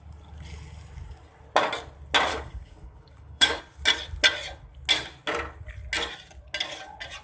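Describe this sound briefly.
Spatula knocking against a pan while stir-frying broccoli, carrots and chilies, in irregular runs of sharp clanks with short pauses between.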